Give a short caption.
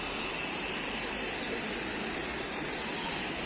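Steady rushing of flowing river water.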